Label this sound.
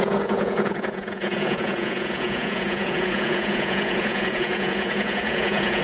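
drill press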